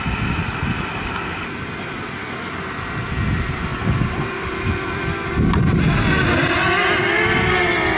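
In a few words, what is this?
drone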